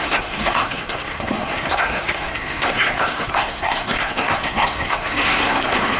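A dog eating wet porridge with meat from a metal bowl: faint, irregular wet smacking and lapping, a quick run of small clicks.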